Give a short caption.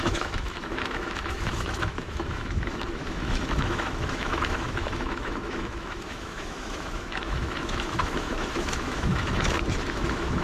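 Mountain bike being ridden along a dirt bush track: a steady, rough rushing and rumbling from the tyres on the ground, with occasional sharp clicks and rattles.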